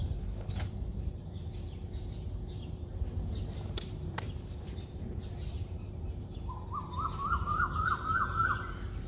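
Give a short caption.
Several birds chirping in short high calls throughout.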